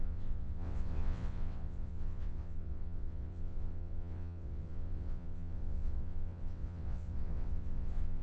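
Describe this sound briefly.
City bus running and driving, heard from the driver's seat: a steady low engine and drivetrain rumble with a whine whose pitch shifts now and then, and cabin rattles and creaks with a few sharp clicks.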